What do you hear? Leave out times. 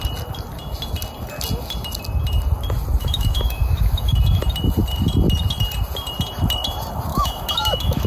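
A wind chime tinkling steadily with high, clear ringing notes, over wind rumbling on the microphone.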